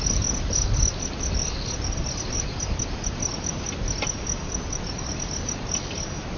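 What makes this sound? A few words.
insect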